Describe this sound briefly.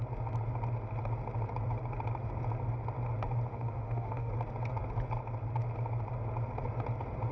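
Steady road and wind noise from a moving bicycle, picked up by a camera mounted on its handlebars while riding over wet pavement: a constant low rumble with a hiss over it.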